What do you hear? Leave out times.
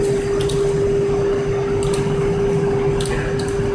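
Fuel being poured from a plastic jerrycan into a forklift's fuel tank.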